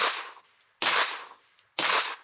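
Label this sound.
suppressed pistol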